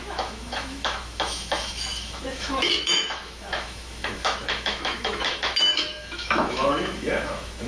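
Spoons clinking and scraping against small bowls in quick, irregular taps, as flour and rice are scooped into balloons to fill stress balls.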